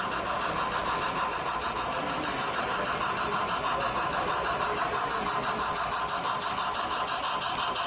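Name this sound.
model train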